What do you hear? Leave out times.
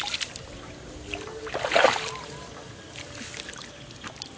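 Bare feet wading through shallow, muddy paddy water, with irregular sloshing steps and splashes.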